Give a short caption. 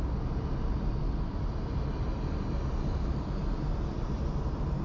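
Steady low rumble of a moving vehicle.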